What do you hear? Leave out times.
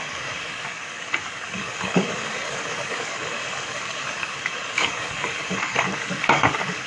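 Potato-leaf soup simmering in a metal pot with a steady bubbling hiss.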